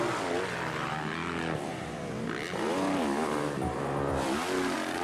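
Several 250cc motocross bike engines running on the track, their pitch rising and falling as the riders rev and shift, overlapping one another.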